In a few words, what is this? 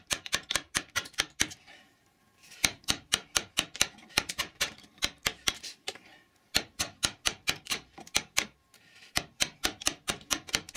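mallet and gouge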